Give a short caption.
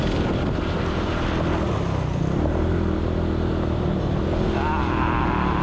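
ATV engine running steadily under way, a loud, even low engine note with only slight changes in pitch.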